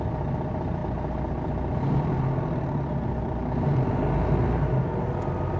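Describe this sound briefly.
Detroit Diesel Series 60 diesel engine of a 2001 MCI D4000 coach running with a steady drone.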